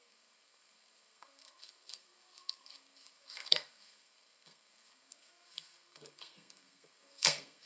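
Hard acrylic frame pieces of an Anet A8 3D printer kit being handled: light clicks and rubbing, with two sharp clacks of the plastic parts knocking, about three and a half seconds in and again near the end.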